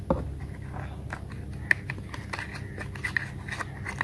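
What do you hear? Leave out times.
Plastic toy pizza cutter rolling and scraping over plastic pizza slices in a plastic pan.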